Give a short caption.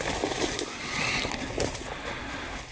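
Footsteps through dry grass and brush, the stems and leaves rustling and crackling underfoot with scattered sharper snaps.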